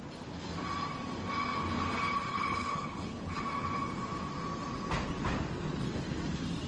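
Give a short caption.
Eizan Electric Railway electric train arriving at the platform, its rumble growing steadily louder.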